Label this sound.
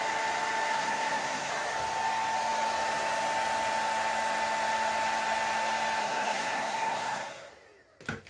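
hair dryer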